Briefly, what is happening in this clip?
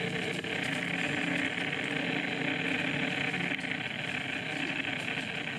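Cicadas buzzing.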